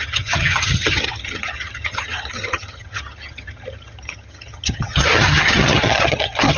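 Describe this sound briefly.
Rain pattering with the rustle of zucchini leaves and stems being handled and cut with a knife.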